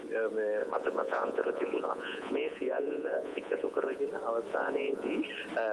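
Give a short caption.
Speech only: a person talking steadily in a radio talk broadcast.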